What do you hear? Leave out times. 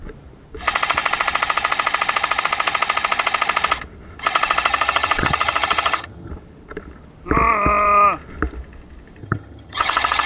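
Airsoft light machine gun firing long bursts of very rapid, evenly spaced shots, five bursts in all.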